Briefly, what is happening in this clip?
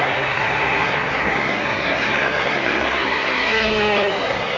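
Radio-controlled scale model of a Cessna 400 Corvalis in flight, its motor and propeller running steadily.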